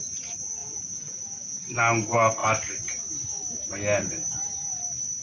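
Steady high-pitched insect trill, with a few short bursts of a man's voice through a microphone about one and a half and three and a half seconds in.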